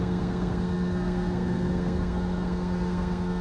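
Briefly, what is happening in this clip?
Mercury 30 hp two-stroke outboard motor running at a steady pitch, driving the boat along at speed.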